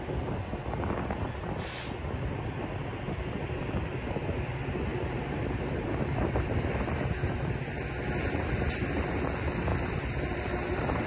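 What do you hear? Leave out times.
Metra bilevel commuter cars rolling past with steady wheel-on-rail noise.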